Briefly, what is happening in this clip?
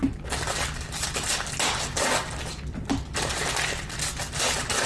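Hands opening packs of Panini Optic basketball cards and flipping through them: crinkling of pack wrappers and cards sliding and flicking against one another in irregular bursts.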